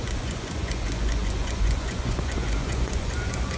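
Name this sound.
clock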